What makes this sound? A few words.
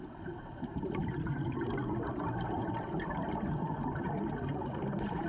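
scuba bubbles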